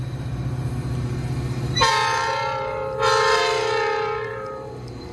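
Diesel locomotive of the Panama Canal Railway passenger train approaching with its engine rumbling steadily, sounding its air horn: a chord of several tones in two blasts about two seconds in, the second louder and longer.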